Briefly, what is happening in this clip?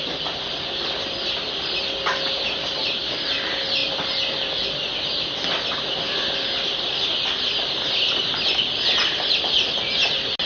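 A large flock of chicks peeping continuously: a dense chorus of short, high, downward-sliding cheeps.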